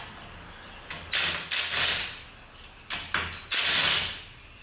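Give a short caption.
Cordless drill spinning bolts out of a Ford 4R100 transmission's valve-body plate in short bursts.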